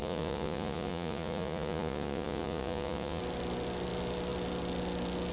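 Steady electrical hum with constant hiss and no other sound: the empty soundtrack of an old silent film transfer.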